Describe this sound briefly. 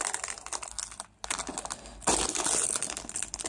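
Fortune cookies being opened by hand.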